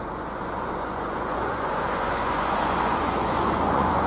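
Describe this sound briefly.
A road vehicle driving past out of view.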